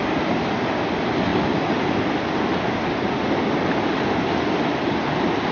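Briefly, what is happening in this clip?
Fast river water rushing over rock ledges in whitewater rapids, a steady, even rush with no pauses.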